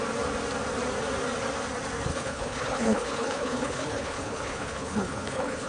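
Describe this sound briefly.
Honeybees buzzing at a hive entrance: a steady hum of many bees, with single bees gliding up and down in pitch as they fly close past the microphone. This is busy flight traffic of a colony out foraging and bringing in pollen on a warm early-spring day. Now and then a low rumble on the microphone.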